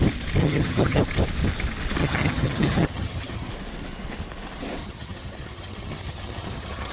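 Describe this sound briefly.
Wind buffeting an action camera's microphone on a moving bicycle.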